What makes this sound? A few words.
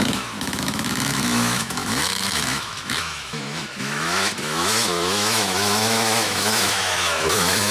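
dirt bike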